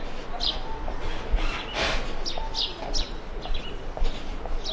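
Small birds chirping: short, sharp calls that slide downward, repeated irregularly about once or twice a second over a steady outdoor hiss, with a brief rush of noise about two seconds in.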